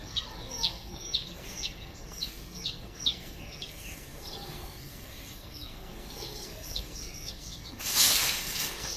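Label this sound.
bird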